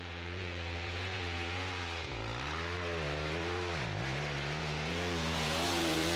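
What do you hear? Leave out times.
Yamaha WR 250 dirt bike engine revving hard while climbing a hill.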